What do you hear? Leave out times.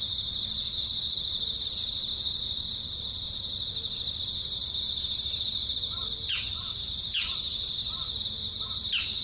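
Steady high-pitched insect drone with birds calling over it.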